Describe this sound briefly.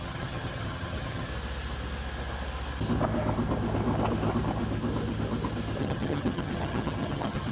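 Steady low hum and hiss of milking-parlor machinery, changing abruptly in pitch and level several times.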